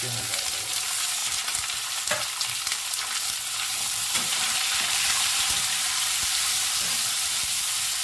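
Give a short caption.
Sliced onions going into hot oil in a metal kadhai and frying, the sizzle starting suddenly as they drop in and running on loud and steady. A metal spatula stirs through them, knocking against the pan a couple of times.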